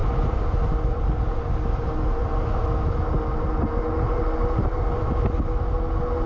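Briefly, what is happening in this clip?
Super73 RX electric bike cruising at a steady speed: heavy wind rumble on the microphone over a steady hum from the electric motor and tyres on the asphalt.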